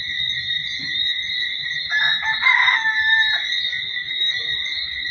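A rooster crows once, about two seconds in, with one drawn-out call lasting about a second and a half. Behind it runs a steady, high-pitched drone of insects such as crickets.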